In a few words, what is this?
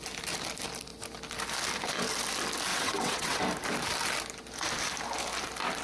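plastic bag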